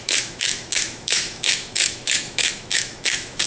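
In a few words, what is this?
pepper grinder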